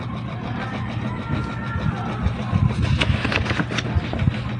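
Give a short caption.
A steady low hum like a running engine, with occasional soft knocks.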